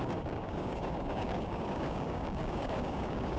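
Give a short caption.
Heavy wind noise on the microphone of a motorcycle-mounted camera at road speed, mixed with the motorcycle's engine running steadily. The noise is loud and even throughout.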